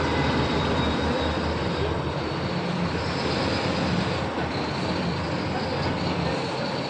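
Diesel lorry engines idling, a steady low engine hum with dense mechanical noise.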